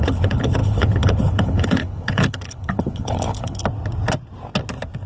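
Rapid metallic clicking and rattling of a hand socket driver with a 9/32-inch socket backing out the screws that hold the OBD-II diagnostic connector under the dash. The clicks are dense at first, then thin to a few separate sharper clicks.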